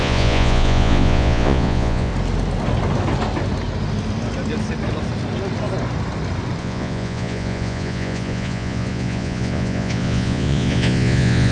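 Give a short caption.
Voices talking over the low running of motor vehicle engines and road traffic.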